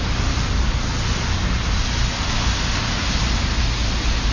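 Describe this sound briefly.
Heavy rain falling together with the steady hiss of car traffic on wet city roads.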